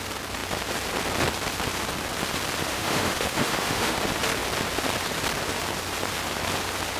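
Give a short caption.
Steady static hiss with a low hum underneath and a few faint crackles.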